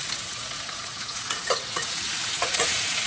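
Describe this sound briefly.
Marinated ground beef and chopped onion dropping into a hot oiled wok.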